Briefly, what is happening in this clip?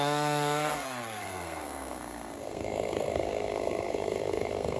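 Lightly ported Homelite Super XL Auto two-stroke chainsaw with a bow bar, cutting a log at full throttle.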